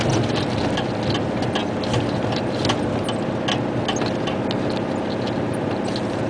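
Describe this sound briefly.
Isuzu Giga dump truck's 380 PS diesel engine running steadily while driving, heard from inside the cab.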